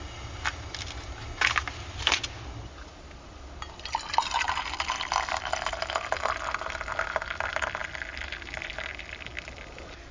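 Hot tea pouring from a soot-blackened kettle into a stainless steel mug: a steady splashing stream that starts about three and a half seconds in, rises a little in pitch as the mug fills, and stops about a second before the end. Before it come a few sharp knocks and clinks as the kettle is handled.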